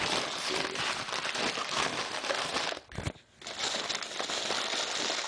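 Plastic bags and packaging crinkling and crackling as they are handled, with a brief pause a little after two and a half seconds in.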